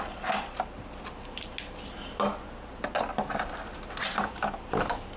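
Sapphire Pulse RX 6600 graphics cards being handled and pressed into the PCIe slots of a mining motherboard: a string of irregular sharp clicks and knocks of hard plastic and metal.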